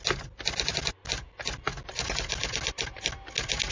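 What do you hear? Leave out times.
Typewriter keys clacking in quick, irregular runs of strikes as title text types out letter by letter.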